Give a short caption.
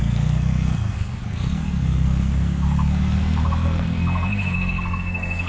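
A low, steady motor hum.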